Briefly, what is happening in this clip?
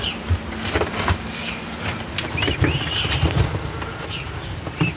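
Rabbits shuffling and rustling about in dry straw in a wooden hutch.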